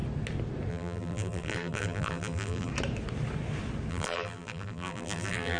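Small plastic clicks and taps from a phone and a broken plastic phone case being handled and fitted together, with one louder click about four seconds in.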